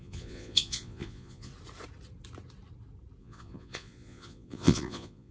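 Small metallic clicks and rustling as a Leatherman Rebar multitool is folded and handled, with a louder knock about four and a half seconds in.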